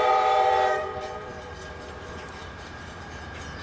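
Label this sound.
train horn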